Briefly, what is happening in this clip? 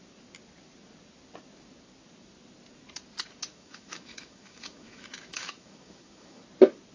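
Small brass burner parts clicking and clinking as the drilled brass diffuser and nozzle cap are handled and fitted onto the copper-tube burner: a scatter of light clicks.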